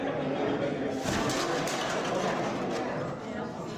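Plastic bags rustling and cans and bottles clinking on the recycled-material costumes of several performers as they move. It swells to a dense crackling rustle from about a second in until near the three-second mark.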